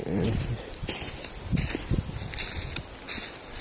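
Footsteps on dry leaf litter and twigs on a forest floor, several rustling steps about half a second to a second apart.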